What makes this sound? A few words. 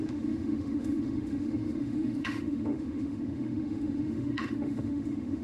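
spatula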